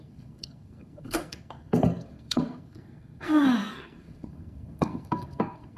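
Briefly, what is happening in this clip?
A person chewing a mouthful of food, with wet mouth smacks.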